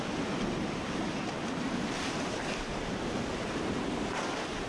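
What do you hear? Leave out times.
Rough surf and choppy waves in an ocean inlet, with wind buffeting the microphone.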